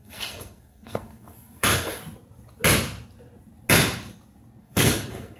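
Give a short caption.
A partly frozen plastic water bottle being banged against a hard surface to crack the ice inside.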